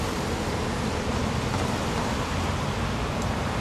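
Steady city street traffic noise: an even hiss over a low rumble, with no single vehicle standing out.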